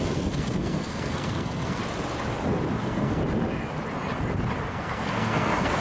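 Cars driving past close by over a road crossing, with wind buffeting the microphone.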